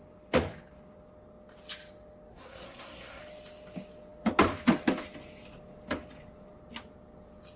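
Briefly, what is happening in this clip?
Produce and clear plastic storage containers being handled and set onto refrigerator shelves: a series of light knocks, taps and clunks of plastic.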